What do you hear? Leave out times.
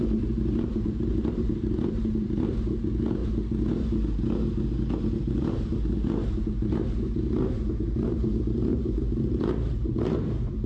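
Aprilia V4 motorcycle engine running at a steady idle.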